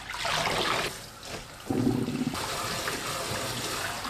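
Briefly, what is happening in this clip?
Tap water running into a stainless steel bowl while hands swish and rinse chamnamul greens, splashing the water.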